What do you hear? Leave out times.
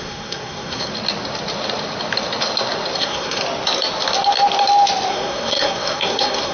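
Wood fire crackling and popping.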